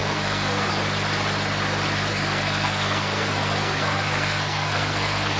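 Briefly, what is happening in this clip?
Koi pond water splashing and trickling steadily, over a steady low hum.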